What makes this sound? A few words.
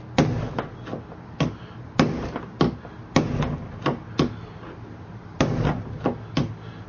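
hammer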